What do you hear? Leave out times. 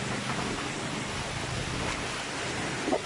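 Typhoon-force wind gusting with heavy rain, a steady rushing noise.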